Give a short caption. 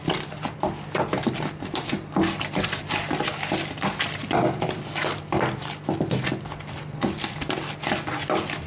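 Hands kneading oiled semolina dough in a stainless steel bowl.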